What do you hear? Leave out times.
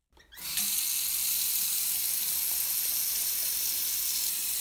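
Bathroom sink tap running, water pouring into the basin and over cupped hands as a face is washed.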